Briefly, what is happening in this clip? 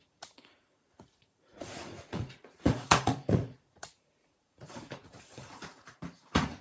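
Cardboard product boxes being handled, slid and set down on a wooden desk: several clusters of thunks and scraping rubs with short pauses between them.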